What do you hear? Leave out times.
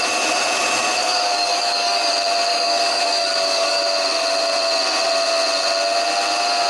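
Homemade tool post grinder and mini lathe running together, the grinding wheel taking a light pass across the 60-degree point of a spinning dead center. A steady motor whine whose pitch wavers slightly as the wheel rubs the steel.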